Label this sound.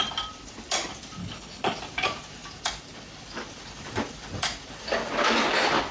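water tap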